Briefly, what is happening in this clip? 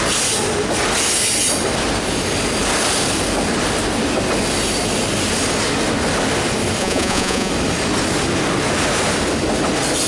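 Autorack cars of a freight train rolling steadily past on a curve: continuous noise of steel wheels on rail, with high-pitched wheel squeal rising and fading several times.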